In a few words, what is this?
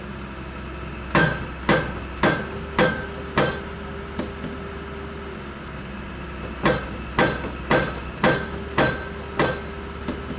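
pile hammer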